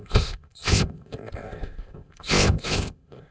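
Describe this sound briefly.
Hands working at a car's plastic overhead map-light housing: a scatter of small clicks and a few short scraping rustles.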